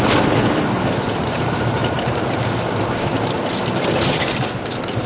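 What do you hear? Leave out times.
Isuzu Giga dump truck's 380 PS diesel engine running under way on a gravel road, heard from inside the cab.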